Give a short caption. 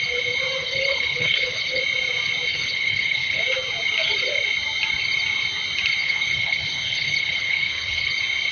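Night chorus of insects: a steady high-pitched trilling throughout.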